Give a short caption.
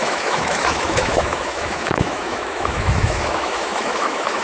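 Shallow rocky stream flowing, a steady rush of water throughout.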